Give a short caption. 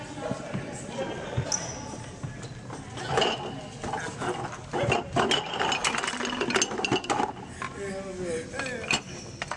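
Scattered voices echoing in a gymnasium.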